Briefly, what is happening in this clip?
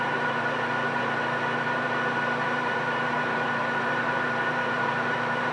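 PM1660 manual engine lathe running steadily at about 600 RPM, a constant gear whine over the motor hum, while a carbide insert takes a turning pass on a 6061-T6 aluminum bar.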